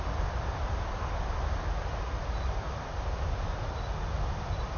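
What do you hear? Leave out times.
Steady low wind rumble on the microphone in open countryside, with faint, scattered bird chirps.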